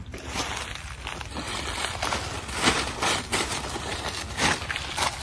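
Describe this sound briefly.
Dry fallen leaves rustling and crackling in irregular bursts as hands rake and sift through leaf litter.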